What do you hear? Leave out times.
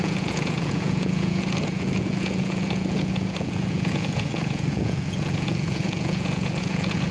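Motorcycle engine running steadily while riding over a rough stone road, with constant rattling and knocking from the stones under the wheels.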